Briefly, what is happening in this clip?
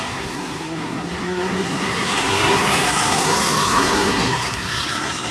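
Two drag-racing cars, one a Mercedes-AMG, running down the strip at full throttle.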